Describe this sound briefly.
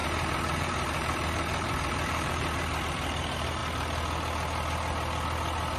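Diesel engine of a 2011 Freightliner M2-112V truck idling steadily, heard close up in the open engine bay.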